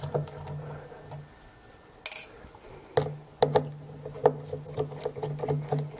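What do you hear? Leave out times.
Small metal clicks and ticks of a Phillips screwdriver turning out the tiny screws of a lens's bayonet mount.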